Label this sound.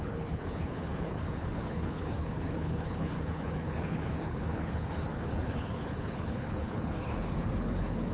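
rail vehicle engine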